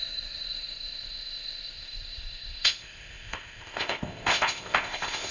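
Plug-in socket and earth loop impedance tester giving a steady high-pitched beep, which cuts off with a sharp click about two and a half seconds in; rustling and handling noises follow near the end.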